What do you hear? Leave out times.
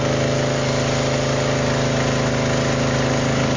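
Kärcher 3000 PSI pressure washer's 9 hp Honda single-cylinder four-stroke engine running steadily, with the hiss of the high-pressure jet spraying onto concrete.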